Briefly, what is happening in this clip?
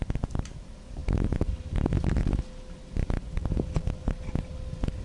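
Low, continuous rumbling of a thunderstorm, rising and falling.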